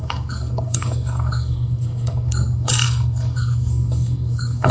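Light plastic clicks and rattles as a circuit board is handled and lifted out of a syringe pump's plastic housing, with sharper clicks about three seconds in and near the end, over a steady low hum.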